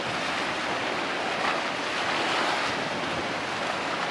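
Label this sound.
waves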